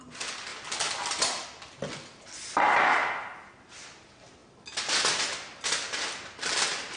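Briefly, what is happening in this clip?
Silicone spatula scraping a sticky oat, nut and honey mixture out of a glass mixing bowl in a series of scrapes.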